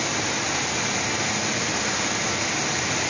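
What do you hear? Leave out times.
Steady, loud rushing noise of running foundry machinery, with fans and motors around a cupola furnace.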